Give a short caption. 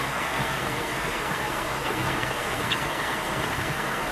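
Steady, even background noise outdoors.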